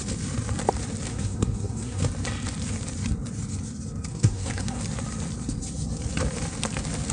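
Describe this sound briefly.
Soft red dirt from a handmade slab crumbled by hand, falling as fine grains and small lumps into muddy water.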